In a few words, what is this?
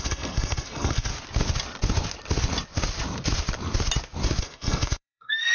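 horse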